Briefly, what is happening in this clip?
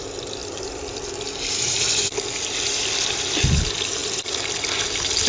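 Red snapper frying in shallow oil in a nonstick pan.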